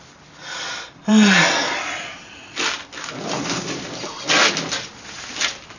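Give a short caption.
Irregular metallic clinks, knocks and rattles of tools and parts being handled on the bandsaw's lower blade guide assembly.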